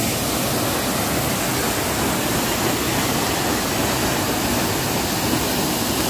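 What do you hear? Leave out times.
Water of a high waterfall and its rocky cascades rushing steadily, an even, unbroken hiss of falling water.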